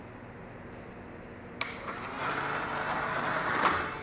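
A switch clicks about two seconds in and the small electric fan on a wheeled fan cart starts up, whirring steadily as it pushes the cart along. A light tick sounds near the end.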